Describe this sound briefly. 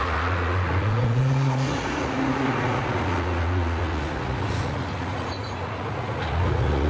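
Nissan GT-R R35's twin-turbo V6 engine revving and accelerating, its pitch rising and falling several times.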